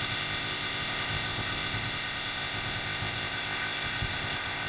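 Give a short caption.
TIG welding arc on an aluminium Harley Twin Cam cylinder head, buzzing and hissing steadily with a constant mains-frequency hum.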